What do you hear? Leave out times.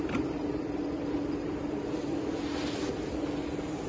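Plywood veneer glue spreader running: its rollers and drive motor give a steady hum with one low steady tone.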